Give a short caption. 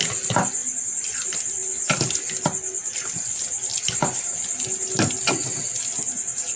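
Black PVC insulating tape being pulled off the roll and wound around a spliced cable joint: scattered clicks and rustles.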